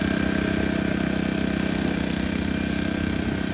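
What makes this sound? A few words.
lawn mower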